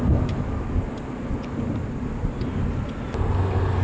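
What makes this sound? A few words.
engine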